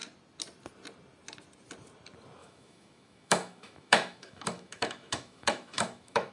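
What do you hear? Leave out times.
Metal parts of an embroidery machine's thread-catcher mechanism clicking as they are worked back and forth by hand, checking for play.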